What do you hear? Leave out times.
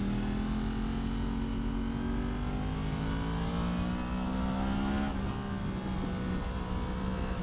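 Yamaha MT-10's crossplane inline-four engine running through an Akrapovic exhaust while riding. The engine note climbs and falls repeatedly as the rider accelerates, changes gear and rolls off the throttle for bends.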